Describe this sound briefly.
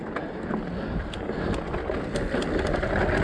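Mountain bike riding down a dirt singletrack: the tyres crunch over dirt and small stones, with frequent clicks and knocks as the bike rattles over bumps. Wind buffets the microphone with a gusty low rumble.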